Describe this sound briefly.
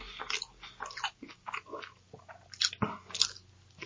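Close-miked chewing and crunching of fast food, mainly french fries, in irregular runs of crunches and mouth clicks, over a faint steady low hum.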